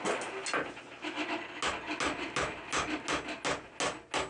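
Blacksmith's hand hammer striking red-hot 3/16 by 3/4 inch steel flat bar on an anvil, forming the small pivot loop at the top of a divider arm. A few lighter, uneven knocks come first, then from about two seconds in, steady blows at roughly three a second.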